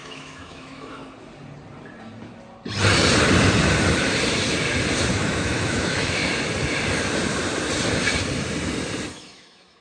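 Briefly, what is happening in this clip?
Water running from a sink tap.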